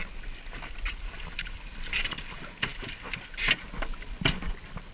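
Irregular splashing and water slapping against a jet ski's hull as a hooked red grouper thrashes at the surface alongside, over a low wind rumble on the microphone. A heavier thump comes about four and a half seconds in.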